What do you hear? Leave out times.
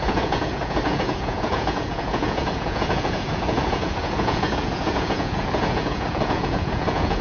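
Goods train of covered wagons passing at speed.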